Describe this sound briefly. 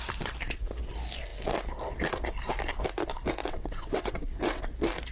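Matcha-dusted crushed ice being crunched and chewed close to the microphone.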